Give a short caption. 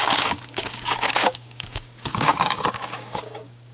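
Cardboard box and wrapped hockey card packs being handled.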